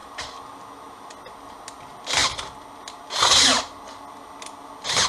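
Cordless drill turning a homemade roller wire stripper, a steady hum with four louder surges in the second half, the longest about three seconds in. It labours as 2.5 mm² copper wire, too thick for the current roller gap, gets squashed flat instead of having its insulation cut.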